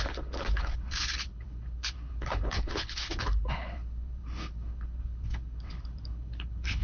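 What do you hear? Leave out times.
Plastic crinkling and rustling with sharp clicks as a clear plastic compartment box of small hardware and its parts are handled on a workbench.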